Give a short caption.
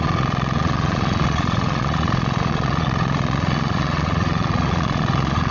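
Engine of a walk-behind reaper binder running steadily while the machine cuts and binds wheat.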